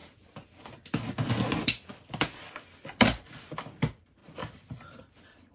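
Box cutter scraping along the packing tape of a cardboard box, a longer scrape about a second in. Several sharp clicks and taps follow, the loudest about three seconds in.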